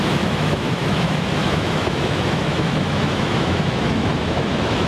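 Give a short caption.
Steady rushing noise heard from a moving narrow-gauge train coach over a river: the whitewater rapids below mixed with the train's rolling and wind on the microphone, with a few brief low tones now and then.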